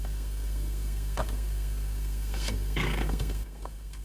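Laptop clicks: single sharp clicks, then a short rattling run of clicks about three seconds in, over a steady low hum that drops suddenly near the end.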